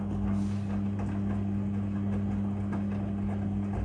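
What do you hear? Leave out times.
Midea front-loading washing machine turning its drum in the wash cycle: a steady motor hum with wet laundry tumbling and clicking against the drum.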